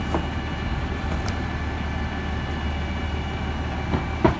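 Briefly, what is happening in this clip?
Autocar ACX garbage truck running as it pulls up to the curb.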